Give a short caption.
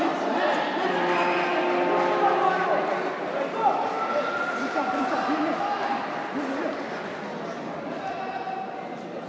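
Several people talking and calling out in a large sports hall, the voices overlapping without a pause.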